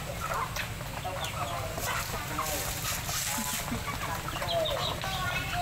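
A flock of chickens clucking as they feed, with many short overlapping calls and a few brief scratchy noises.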